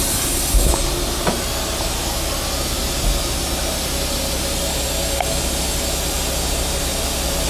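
CNC vertical mill running a rigid tapping cycle on brass parts, a 10-24 high-spiral tap turning at 350 RPM, under a steady hiss of flood coolant spraying from the nozzles. A few sharp clicks come through, the loudest a little past halfway.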